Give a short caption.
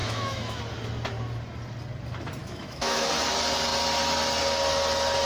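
Small two-stroke engine of a backpack motorized mist-blower sprayer running with a blowing hiss.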